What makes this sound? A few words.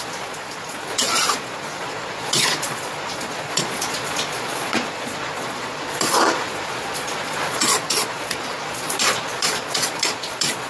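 spatula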